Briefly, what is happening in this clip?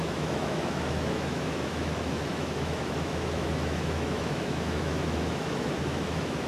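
Steady hiss of room background noise with a low hum underneath that swells and fades, no speech.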